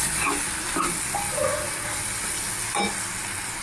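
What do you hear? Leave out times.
Thick broad bean curry sizzling in a metal pot while a spoon stirs it, scraping the pot and knocking against its sides with a few sharp clinks.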